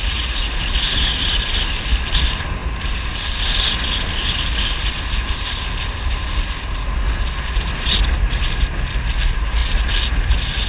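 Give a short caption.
Wind rushing over the microphone of a moving motorbike, with a steady low engine and road rumble underneath.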